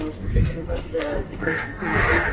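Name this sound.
crow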